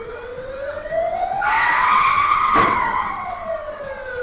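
A wailing siren, its pitch rising slowly for about two and a half seconds, falling, then starting to rise again near the end. Around the middle comes a short burst of noise with a single knock.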